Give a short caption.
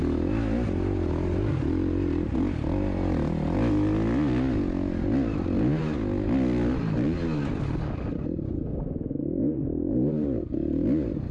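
KTM off-road motorcycle engine revving up and down continuously under race throttle, over a steady rush of noise.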